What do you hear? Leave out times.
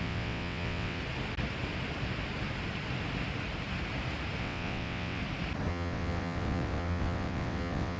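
Steady rushing noise with no distinct events.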